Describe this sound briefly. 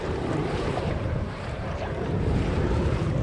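Wind buffeting the microphone over water sloshing and splashing against a sailing kayak's hull in choppy sea.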